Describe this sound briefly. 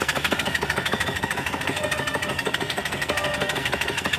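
Small single-cylinder model steam engine, 2-inch bore by 2.5-inch stroke, with a flyball governor, running steadily on steam from a small boiler. It makes a quick, even beat of exhaust chuffs that holds the same pace throughout, the governor keeping its speed constant.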